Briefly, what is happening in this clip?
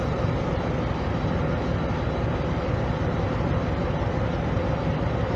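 Steady low background rumble with hiss, even throughout and without distinct events.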